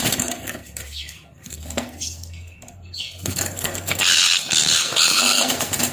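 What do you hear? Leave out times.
A pet parrot's wings flapping close by in several rushing bursts.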